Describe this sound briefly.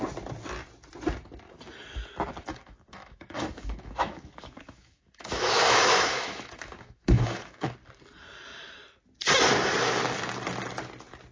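Clear latex confetti balloon being blown up by mouth in about four long breaths, each a rush of air into the balloon.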